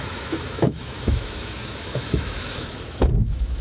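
Rain pattering steadily on a car, heard from inside the cabin, with a few knocks and a heavy thump about three seconds in.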